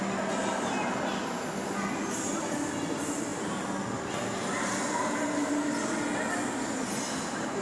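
Steady din of a busy ice rink: skate blades scraping and gliding on the ice, with a few brief sharper scrapes, over indistinct voices.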